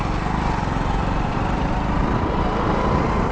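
Motorcycle engine running steadily at cruising speed, heard close up from the rider's seat.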